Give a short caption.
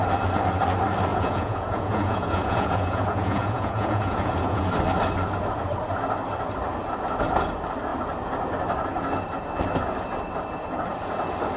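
Hankai Tramway Type 351 tram with nose-suspended traction motors running, heard from on board.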